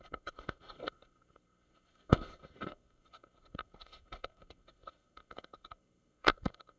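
Irregular close taps, knocks and scrapes right at the microphone, with two loud knocks about two seconds in and near the end: the camera being jostled and shifted on a wooden table.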